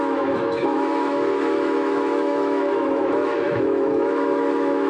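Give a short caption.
A railroad crossing bell rings in a steady repeating pattern as steam locomotive New Haven 3025 approaches the grade crossing.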